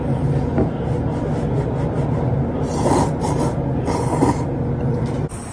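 A person slurping udon noodles, with a few loud slurps between about two and a half and four and a half seconds in.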